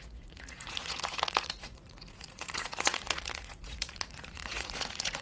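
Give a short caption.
Hands squeezing and pulling a clear-base slime packed with small plastic pieces, which crinkle and crackle.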